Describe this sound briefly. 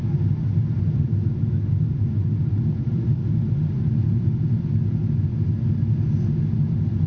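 Steady low rumble of engine and airflow noise inside the cabin of a Boeing 777-200 airliner on approach.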